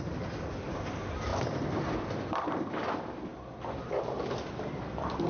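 Bowling alley sounds: a steady low rumble of balls rolling on the lanes, with several sharp knocks and a clatter of pins being struck.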